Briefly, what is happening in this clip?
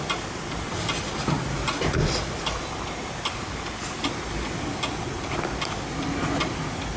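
German-made PLATO 8-day mantel clock's pendulum movement ticking steadily and faintly.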